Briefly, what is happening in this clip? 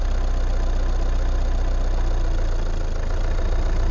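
Skoda Octavia's 1.6 TDI (CAYC) four-cylinder diesel engine, heard close up from under the bonnet.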